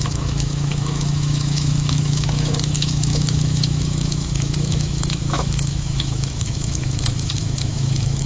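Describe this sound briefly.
Kotlet, potato and ground-meat patties, frying in hot oil in a pan: a steady sizzle with scattered crackling pops.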